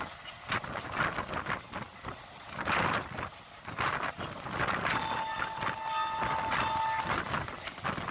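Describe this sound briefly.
A passenger train running at speed, heard from an open coach doorway: uneven rushing wind and rail noise that swells and fades.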